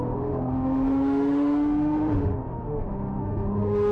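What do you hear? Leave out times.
Audi RS4's 2.7-litre twin-turbo V6 under hard acceleration, heard from inside the cabin.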